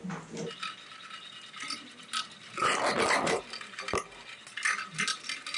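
Hand screwdriver working screws out of a microwave oven's sheet-metal frame: light scraping and small metallic clicks, louder for a moment about two and a half seconds in.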